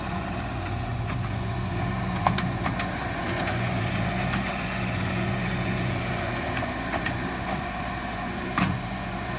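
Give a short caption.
Bobcat S450 skid steer's diesel engine running as the machine drives and works its loader.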